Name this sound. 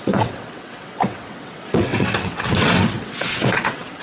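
wood planing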